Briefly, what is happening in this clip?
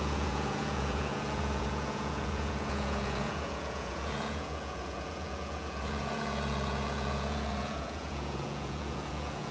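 Mahindra Arjun Novo tractor's diesel engine running at steady revs as it works through mud and tall grass.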